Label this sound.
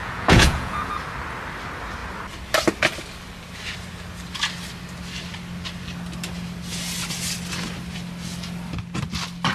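zipper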